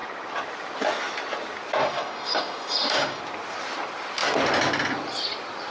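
Shoes knocking on the rungs of an aluminium ladder as a man climbs with a heavy roll, a sharp knock about once a second. About four and a half seconds in comes a longer scraping thud as the rolled rubber roofing membrane is pushed onto the roof.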